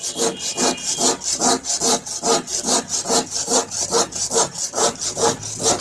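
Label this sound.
handsaw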